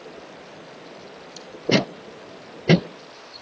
Soundscapes > Urban
Tokyo - Sakurayama shrine
Ambience Recording from Sakurayama Shrine in central Tokyo. 15/1/2025
Ambience, tokyo, shrine, quiet, peaceful, fieldrecording